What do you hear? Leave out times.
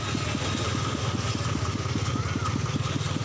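Engine driving a sugarcane juice crusher, running steadily with a rapid, even beat.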